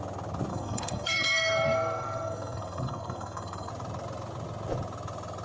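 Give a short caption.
Steady low engine hum, like a tractor engine idling.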